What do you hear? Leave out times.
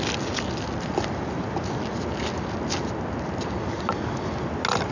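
Large knife cutting into a roasted leg of lamb while the meat is pulled apart by hand: faint soft tearing and squishing with small clicks.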